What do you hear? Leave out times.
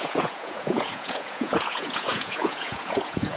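River water rushing and splashing around an inflatable boat.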